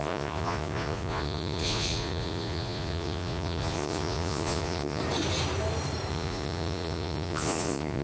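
Red wine being swished and slurped in the mouth to rinse the palate, heard as a few short soft slurps and mouth noises over a steady low hum.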